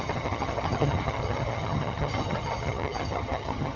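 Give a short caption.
Freightliner Class 66 diesel locomotive hauling a container freight train.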